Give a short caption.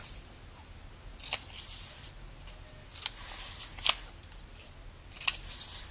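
Hand scissors snipping paper.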